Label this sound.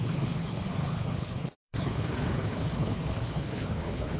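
ambient noise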